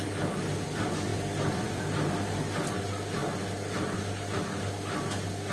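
Indesit front-loading washing machine washing towels: the drum turns with a steady motor hum while the wet towels and water swish and slosh about twice a second.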